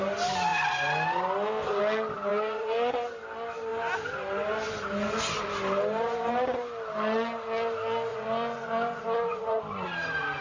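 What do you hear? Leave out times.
A car spinning donuts: its engine revving up and down over and over while the rear tyres squeal and skid on the pavement.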